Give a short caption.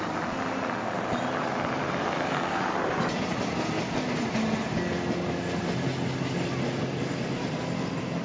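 Steady road traffic noise of cars and motorcycles driving past.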